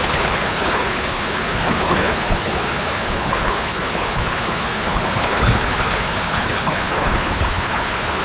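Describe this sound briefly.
Recumbent trike wheels ploughing through floodwater, a steady rushing splash of spray.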